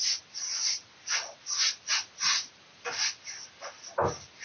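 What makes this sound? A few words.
paintbrush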